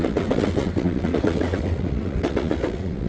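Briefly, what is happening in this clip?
Coal train's hopper cars rolling past, their wheels clicking over the rail joints in a repeating clickety-clack over a steady rumble.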